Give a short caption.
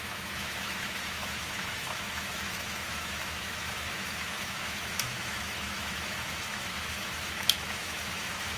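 Raw pork belly cubes sizzling steadily in a hot pan as they begin to fry.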